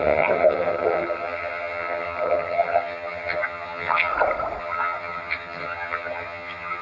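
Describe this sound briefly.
Muffled underwater sound of churning surf heard through a camera's waterproof housing, swelling and fading in waves.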